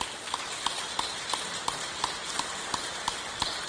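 A steady rhythm of short, sharp knocks, about three a second, stopping just before the end.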